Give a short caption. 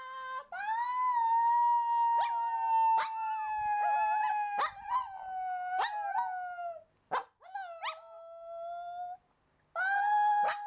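Shih Tzu puppy howling along with a person's high, howling cries. Long drawn-out wails slowly fall in pitch.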